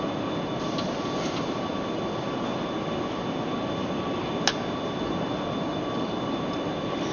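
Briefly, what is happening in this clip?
Steady machinery noise of a car assembly hall.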